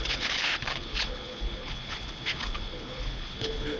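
Hands handling a piece of EPP foam with a control horn glued in: scattered light clicks and scratchy rubbing of foam against fingers, with a brief faint squeak near the end.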